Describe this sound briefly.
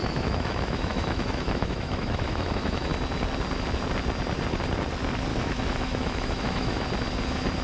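3DR Iris+ quadcopter's electric motors and propellers humming steadily with a high whine, heard from the camera on the drone under a heavy low wind rumble.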